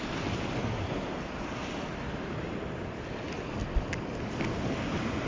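Small waves breaking and washing up a sandy beach in a steady rush of surf, with wind on the microphone. A couple of brief clicks about four seconds in.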